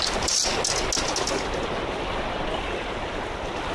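Small sea waves washing against jetty rocks, a steady rushing wash, with a quick cluster of short hissing crackles in the first second and a half.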